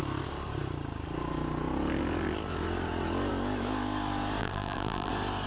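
Pit bike engine running under the rider, revving up and down with the throttle as the bike winds along a trail, its pitch rising and falling several times.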